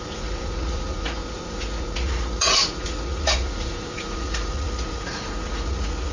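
Utensil scraping and knocking against a wok while stir-frying beef, peppers and mushrooms, with light scattered ticks. There is a loud clank about two and a half seconds in and a smaller one just after.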